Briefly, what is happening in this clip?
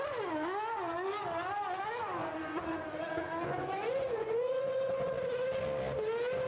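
2.4-litre Mercedes-Benz V8 of a 2008 McLaren MP4-23 Formula One car at very high revs, its note rising and falling again and again with quick gear changes as it is driven through bends.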